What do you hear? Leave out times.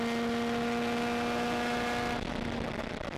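Race car engine running hard on track, its pitch climbing and dropping repeatedly through gear changes and lifts, with brief breaks where the throttle comes off.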